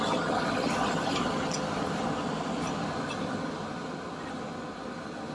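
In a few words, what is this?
roofing torch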